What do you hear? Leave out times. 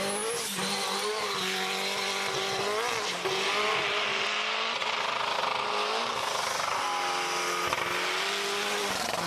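Race cars climbing a dirt hillclimb road one after another, engines revving hard and changing pitch again and again as they shift gears.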